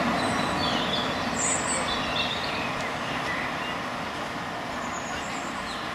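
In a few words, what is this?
steam locomotive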